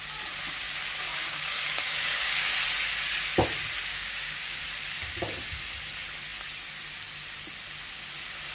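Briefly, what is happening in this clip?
Crab stir-fry sizzling in a hot pan.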